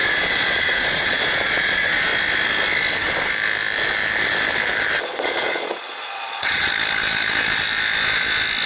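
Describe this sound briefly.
Metal lathe turning a flywheel blank in speeded-up footage.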